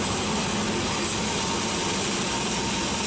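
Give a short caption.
Large band sawmill running steadily and ripping a teak log, a continuous mechanical drone of the motor and the band blade cutting through the wood.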